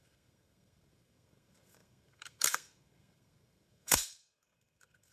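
Two sharp metallic clacks from a 9mm AR pistol's action, about a second and a half apart, with a faint click just before the first and the second the loudest. The sound fits the charging handle being pulled back and the bolt let go to slam home.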